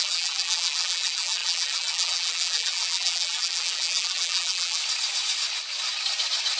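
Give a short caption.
Water spraying inside a running dishwasher, heard from a camera sitting among the racks: a steady, high hiss of spray hitting the walls and the camera housing, with a fast rattle.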